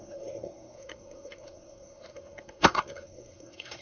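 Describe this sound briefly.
Hands handling plastic bottles and containers of slime toppings over a glass dish of glue.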